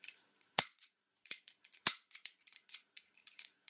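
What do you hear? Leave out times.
Clicks and rattles of an MP-654K 4.5 mm air pistol being reassembled by hand, its slide and parts snapping into place.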